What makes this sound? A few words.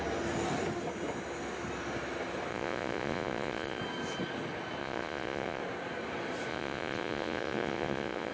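train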